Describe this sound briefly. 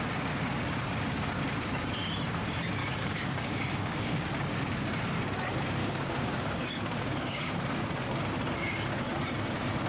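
Tracked rice combine harvester's diesel engine running loud and steady as the machine crawls onto a ferry, with light clanking from its rubber tracks on the steel loading ramps.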